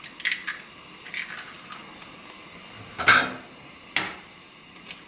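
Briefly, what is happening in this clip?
Kitchen prep on a wooden cutting board. First come sharp, scattered clinks and knocks of eggs being cracked into a glass Pyrex measuring cup.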